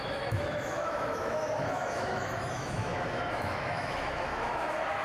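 Basketball bouncing on an indoor gym court during play, with a background of players' and spectators' voices.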